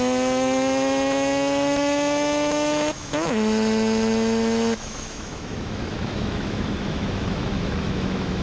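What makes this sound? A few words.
car engine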